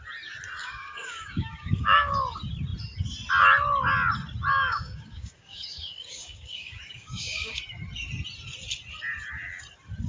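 A crow cawing, four short caws between about one and a half and four and a half seconds in.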